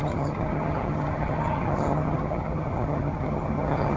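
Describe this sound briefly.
Steady road and engine noise of a moving car heard from inside the cabin, a low, muffled rumble of tyres on pavement that runs without a break.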